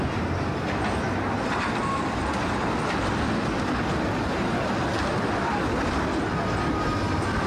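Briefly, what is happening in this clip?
A small children's ride-on train, a reindeer-drawn Santa sleigh with carriages, rolling past close by on its narrow track with a steady low rumble.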